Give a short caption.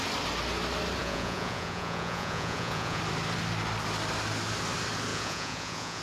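Cars driving past close by on a damp road.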